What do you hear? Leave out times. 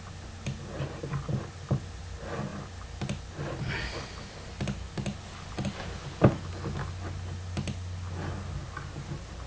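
Irregular clicking of a computer mouse and keyboard.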